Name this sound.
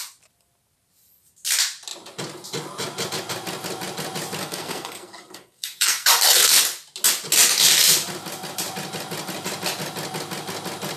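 embroidery machine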